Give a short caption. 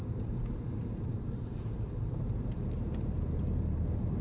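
Inside-cabin drone of a stock 2015 VW Golf 7 GTD at speed: its 2.0-litre four-cylinder turbodiesel running steadily under tyre and road noise. A few faint clicks come through.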